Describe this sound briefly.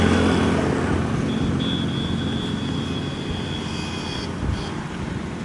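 Small motorcycle engine running nearby.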